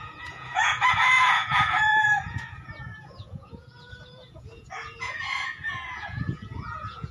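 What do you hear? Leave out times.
Roosters crowing repeatedly.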